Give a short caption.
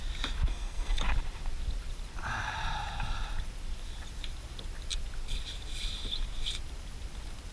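Scattered small clicks and knocks of hands handling a plastic tackle box, charger cables and a camera, over a low steady rumble.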